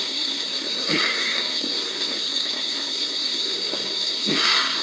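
Steady, high-pitched chorus of night insects. Two brief low sounds with a falling pitch break in, about a second in and near the end.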